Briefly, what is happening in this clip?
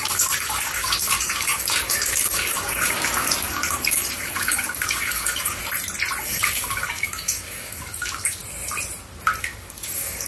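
A thin stream of water trickling and splashing into a bathtub.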